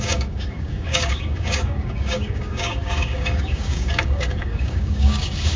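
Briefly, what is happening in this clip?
Oil dipstick of a 6.6L Duramax diesel being drawn out of its tube and handled, with light clicks, rubbing and scraping of the metal stick, over a steady low rumble.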